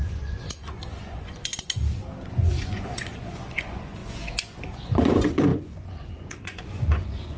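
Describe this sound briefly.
Socket ratchet wrench clicking in irregular runs as it turns out the bolt holding a motorcycle's front brake caliper to the fork.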